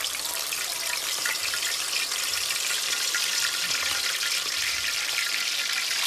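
Seasoned chicken pieces sizzling steadily in a pot of hot oil, just put in to fry.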